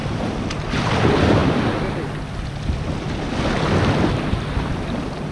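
Water splashing and streaming off a cast net as it is hauled up out of shallow water, swelling twice, with wind noise on the microphone.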